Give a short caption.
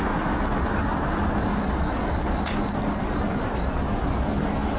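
Crickets chirping in runs of quick, high-pitched pulses, over a steady low rumble.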